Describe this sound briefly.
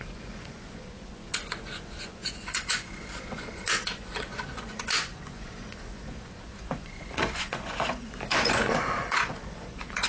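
Small steel parts clicking and scraping in a Mossberg 500 shotgun receiver as the shell stops are worked back into place by hand: irregular clicks and light knocks.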